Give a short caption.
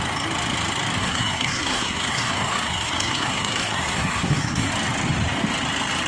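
Maxxi Bimo 102 combine harvester's engine starting up.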